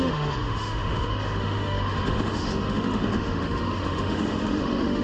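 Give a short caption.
Dirt bike engine being ridden, pitch rising and falling with the throttle.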